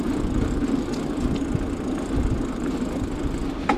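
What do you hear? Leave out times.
Bicycle rolling over pavement at riding speed: a steady noise of tyres and rattling frame, with wind rumbling on the microphone.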